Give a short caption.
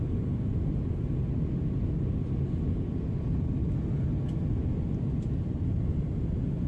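Steady rumble of a jet airliner's engines and airflow heard inside the passenger cabin in cruise.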